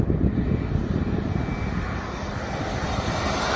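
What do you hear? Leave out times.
Jet engines of a taxiing Ryanair Boeing 737 running: a low rumble that swells.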